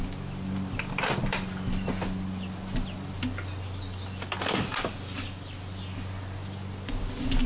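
A few sharp clicks and knocks in two clusters, about half a second in and about four and a half seconds in, over a low steady hum.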